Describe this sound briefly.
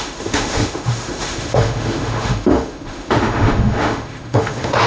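Sealed trading-card boxes and their wrapped packs being opened and handled by hand: plastic wrap crinkling and cardboard rustling in many short, irregular crackles and taps.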